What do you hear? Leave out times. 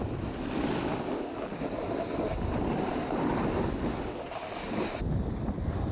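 Snowboard sliding and carving over snow.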